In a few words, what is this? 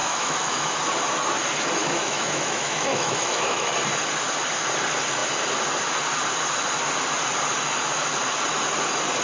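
shower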